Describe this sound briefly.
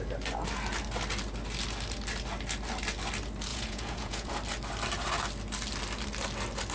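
Reflectix foil bubble-wrap insulation crinkling as the sheet is handled and pressed into a window's track, in irregular spells of crackly rustle, louder at times.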